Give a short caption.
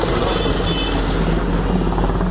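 Ford Mustang GT's 5.0-litre V8 idling with a steady, deep rumble.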